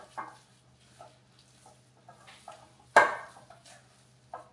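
Metal spoon stirring a thick cheese filling in a glass mixing bowl: soft scrapes and light taps, with one sharp clink of the spoon against the bowl about two and a half seconds in.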